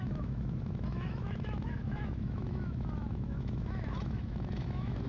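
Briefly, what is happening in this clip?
ATV engine idling steadily, a low even drone, with distant voices talking over it.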